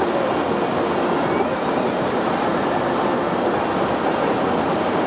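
Steady road noise inside a moving car: tyres running on wet pavement, with the engine's hum, heard from the cabin.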